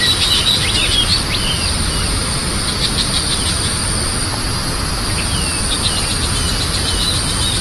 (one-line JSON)
{"title": "青蛙ㄚ 婆的家, 桃米里, Puli Township - Bird calls", "date": "2015-09-17 05:40:00", "description": "In the morning, Bird calls", "latitude": "23.94", "longitude": "120.94", "altitude": "463", "timezone": "Asia/Taipei"}